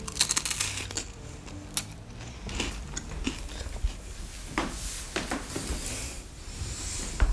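A cookie being bitten and chewed: quiet, scattered crisp crunches every second or so.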